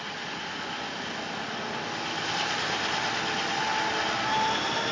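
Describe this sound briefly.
A giant BelAZ mining dump truck driving past.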